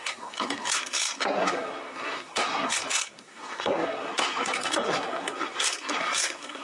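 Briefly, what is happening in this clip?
A reproduction Winchester 1866 lever-action rifle being fired in a timed stage.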